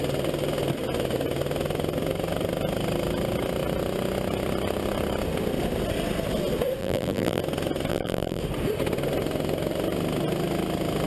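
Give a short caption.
Go-kart engine running hard on track, its pitch rising and falling again and again as the revs climb on the straights and drop into corners.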